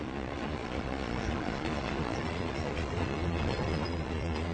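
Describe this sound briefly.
A steady, dense rumble with a low hum underneath, like a large vehicle running.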